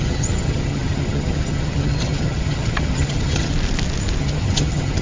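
Campfire burning under a frying pan of breaded green tomatoes cooking in butter: a steady low rush with a few sharp pops.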